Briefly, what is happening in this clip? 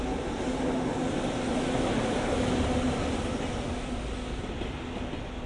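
Freight train passing on the rails.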